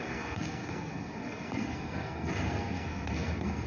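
Boxing gloves smacking focus mitts: about five sharp slaps at uneven intervals, two coming in quick pairs, over a steady background hiss.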